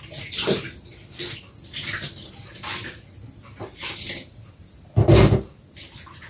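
Water splashing and sloshing in a stainless steel kitchen sink as hands rinse something in it, in short uneven bursts. One louder thump about five seconds in.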